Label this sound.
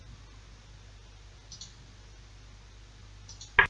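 computer mouse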